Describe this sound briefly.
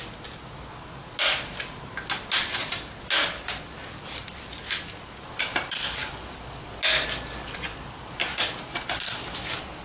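Hands-on work in a car's engine bay: irregular clicks and knocks of coil-pack connectors, ignition coils and a ratchet being handled on a Honda Civic four-cylinder.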